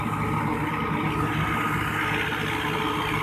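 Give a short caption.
Massey Ferguson 385 and Fiat 640 tractors' diesel engines running steadily under load while a tractor-driven straw chopper whirs and blows chopped straw.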